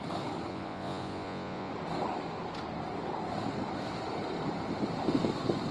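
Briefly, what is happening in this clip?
Yamaha V-Star 250's small V-twin engine running at low speed, mixed with wind on the microphone that gusts now and then.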